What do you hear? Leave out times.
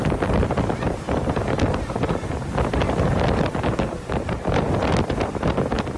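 Wind buffeting the microphone on a small motorboat under way, over the steady noise of the boat's engine and the water rushing past the hull.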